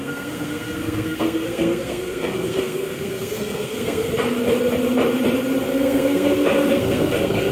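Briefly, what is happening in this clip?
Tobu Railway limited-express electric train pulling out of the platform. Its motor whine rises steadily in pitch as it gathers speed.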